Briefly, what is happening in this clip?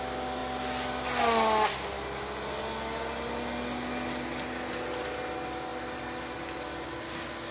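Tracked forestry carrier's diesel engine and hydraulics running steadily while the machine crawls through brush.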